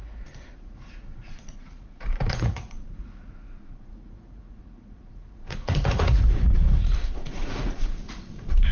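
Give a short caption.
Typing on a computer keyboard.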